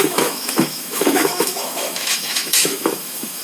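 A few light clicks and taps of plastic electrical switch plates being handled and pressed into place on a board, the sharpest about two and a half seconds in, with faint scraping between them.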